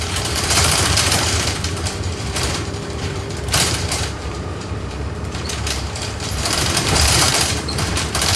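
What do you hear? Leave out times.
Single-deck bus on the move, heard from inside the passenger saloon: a steady low engine and road drone with a faint steady whine, and knocks and rattles now and then as it goes over the road.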